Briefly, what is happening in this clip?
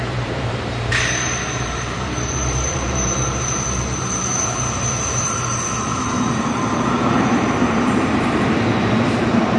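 Hyundai Rotem series 2000 metro train, an IGBT-VVVF electric multiple unit, coming out of a tunnel and pulling into the platform, growing louder as it nears. Steady inverter and motor tones sound over the wheel noise, and some slide down in pitch as it slows.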